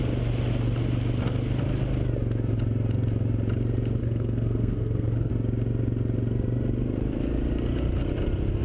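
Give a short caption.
Yamaha Grizzly 550 quad's single-cylinder engine running on the move over dirt and gravel, its pitch dipping and rising several times as the throttle changes.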